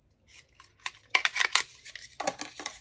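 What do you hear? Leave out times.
Cardboard and plastic retail packaging of a phone charger being handled and pulled apart by hand: crackling, tearing and rustling in short, irregular snaps.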